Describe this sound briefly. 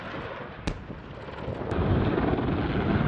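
AH-1Z Viper attack helicopter weapons firing.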